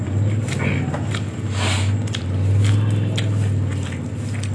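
Close-up mouth sounds of a person chewing food: scattered small clicks and wet smacks, over a steady low hum.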